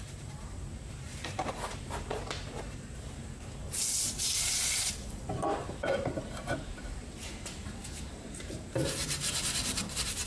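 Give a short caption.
A brush scrubbing the housing of a Makita 5012B electric chainsaw.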